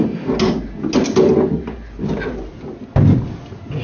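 A series of knocks and thumps, the loudest a heavy thump about three seconds in.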